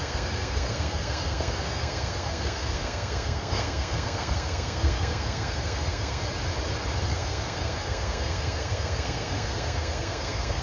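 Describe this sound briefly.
Trane 90-ton rooftop unit running, a steady low rumble with an even hiss of fans and moving air.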